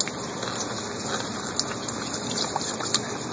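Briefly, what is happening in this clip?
Thin stream of water from a garden hose trickling and spattering on wooden deck boards as puppies lap and bite at it, with small splashy ticks throughout.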